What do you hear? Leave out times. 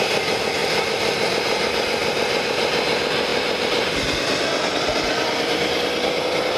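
Radio-controlled scale truck running, its engine sound steady.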